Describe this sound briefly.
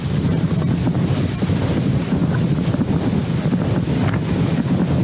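Strong wind buffeting the microphone, with water rushing and spraying past a windsurf board sailing fast across choppy water. The noise stays steady throughout.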